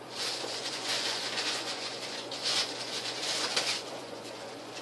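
Clear plastic bag crinkling and rustling as it is handled and opened, dying down about four seconds in.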